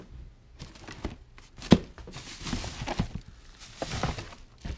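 Rummaging through a cardboard box of wiring and parts: cardboard and plastic rustling and crinkling, with scattered knocks and clicks, the sharpest about two seconds in.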